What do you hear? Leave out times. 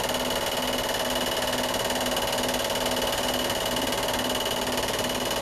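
Steady mechanical whir and hum with a fast, even pulse.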